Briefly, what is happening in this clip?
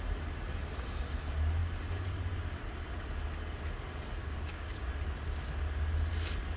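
Steady low rumble of outdoor background noise, uneven in strength throughout, with a few faint clicks.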